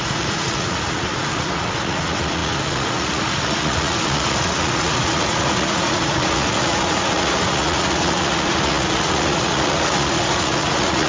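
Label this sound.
combine harvester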